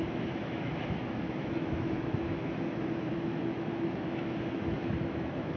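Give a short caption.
Boeing 787 airliner's twin jet engines running at low taxi thrust.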